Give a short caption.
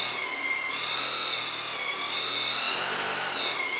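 Brushless drone motor spinning a propeller on a thrust stand, its whine rising and falling in pitch as it follows a replayed flight's throttle sequence.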